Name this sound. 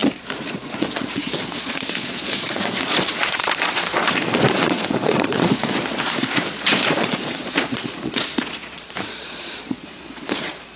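handling noise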